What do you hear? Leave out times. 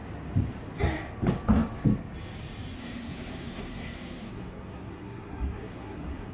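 Dancers' bodies and feet knocking, thudding and sliding on a hard concrete floor as they fall and roll, in irregular strikes that come in clusters.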